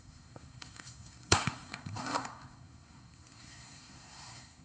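A sharp plastic click as the lid comes off a small plastic bottle of foam beads, about one and a half seconds in, followed by a short rattle. Near the end comes a soft hiss of foam beads pouring out of the bottle.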